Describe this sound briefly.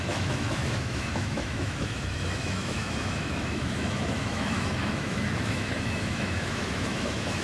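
Union Pacific double-stack container train rolling past at close range: a continuous loud noise of steel wheels on the rails as loaded well cars go by.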